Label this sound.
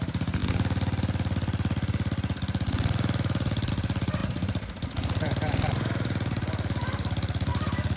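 engine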